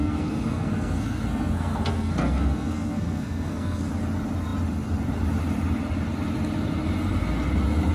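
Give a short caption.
Diesel engines of Caterpillar excavators and a bulldozer running steadily under load while digging, a low rumble with a few sharp knocks.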